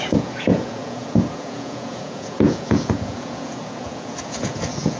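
Several soft, irregular knocks and thumps in the first three seconds, with a few fainter taps near the end.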